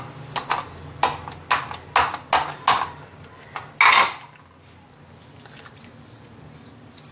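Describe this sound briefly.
Hands working a thin sheet of oiled msemen dough on a granite countertop.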